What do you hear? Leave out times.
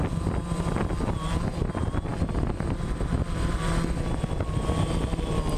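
DJI Phantom quadcopter's motors and propellers whining steadily, picked up close by the camera on the drone itself, with scattered crackles.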